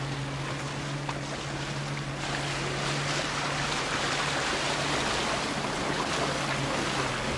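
Motorboat engine running at a steady low hum over water splashing and wind on the microphone; the engine hum drops away near the end.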